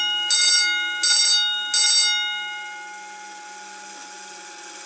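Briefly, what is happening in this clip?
Simplex 4080 10-inch high-output vibrating bell ringing in short coded bursts of about four strokes per group, pulsed by a clockwork coded pull station.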